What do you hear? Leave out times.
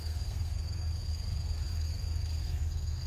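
Insects trilling steadily at a high, even pitch, over a low steady rumble.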